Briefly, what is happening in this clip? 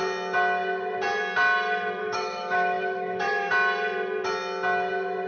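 Church bells tolling a death knell (glas). The great bell swings and strikes while the two smaller bells are struck in alternation.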